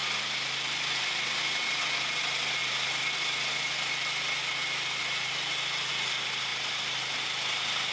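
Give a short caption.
Petrol engine of a chain sawmill running steadily at speed, driving the saw chain through a log in a lengthwise cut, with a continuous high chain whine over the engine hum.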